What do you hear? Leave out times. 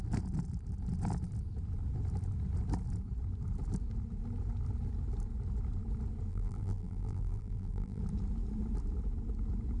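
Wind buffeting the microphone of a camera on a moving bicycle, with tyre and ride rumble: a loud, steady low rumble with many short clicks and knocks from bumps and rattles along the way.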